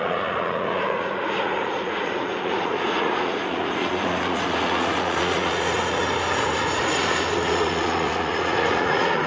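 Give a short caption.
Bombardier Dash 8 Q400 turboprop airliner on landing approach.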